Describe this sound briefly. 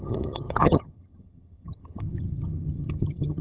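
Muffled underwater noise picked up by a camera under water.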